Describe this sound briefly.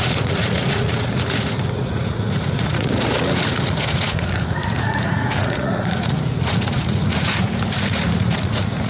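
Clear plastic bag crinkling and rustling as hands pack damp coconut coir around a desert rose cutting, with small irregular crackles throughout.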